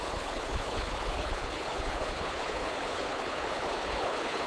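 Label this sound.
rushing noise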